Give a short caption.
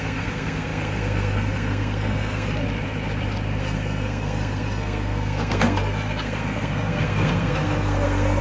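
Diesel engine of a JCB 3DX backhoe loader running steadily under digging load.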